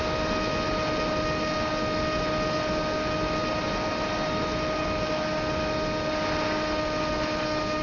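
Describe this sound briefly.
RC plane's motor and propeller heard from the onboard camera, holding a steady hum at one unchanging pitch over a constant rush of air noise in flight.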